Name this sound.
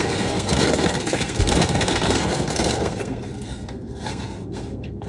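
plastic bag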